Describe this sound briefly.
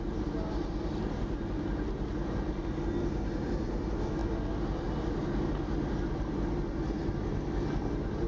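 A ferry's engines droning steadily, heard from on board, a constant low hum that does not change.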